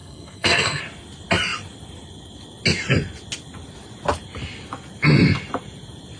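A man coughing and clearing his throat in about five short bursts spread over several seconds, the last one the longest.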